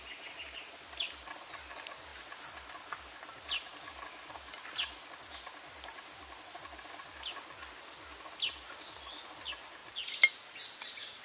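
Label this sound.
pouring liquid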